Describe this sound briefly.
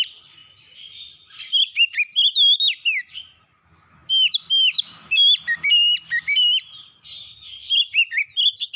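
Oriental magpie-robin singing.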